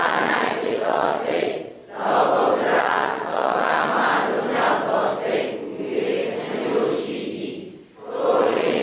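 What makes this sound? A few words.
group recitation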